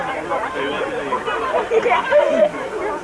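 Indistinct chatter of several voices talking over one another, no words clear.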